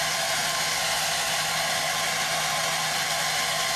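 Handheld hairdryer running steadily, a constant rush of air with a steady hum, held close to the skin to dry a freshly sculpted silicone gel (SculptGel) scar.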